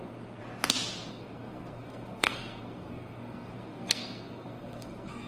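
Slime being poked by a finger in palette compartments: sharp snapping clicks, three of them about a second and a half apart, each with a short fading tail, over a low steady hum.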